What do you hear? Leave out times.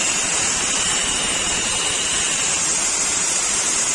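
Belt grinder running, with the steel blade of a forged sculpture adze held against the abrasive belt for sharpening, throwing sparks: a steady, loud grinding hiss with a thin high tone that comes and goes.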